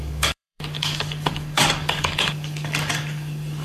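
Computer keyboard being typed on: irregular, scattered key clicks, after a brief cut to silence about half a second in.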